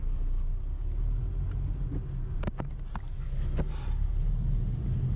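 A car's engine and road rumble heard from inside the cabin as the car pulls away and drives off, with a few short sharp clicks about halfway through.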